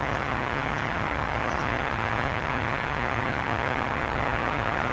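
ATR 72-600's Pratt & Whitney PW127 turboprop engines running at taxi power, heard as a steady drone with a low rumble across the airfield. A few sharp clicks near the end.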